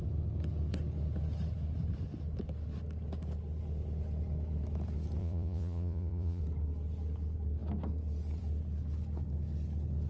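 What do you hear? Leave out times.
Pickup truck engine idling steadily, a low even hum, with a few light clicks and knocks over it.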